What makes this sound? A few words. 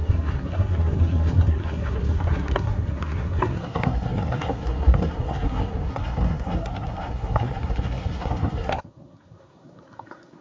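car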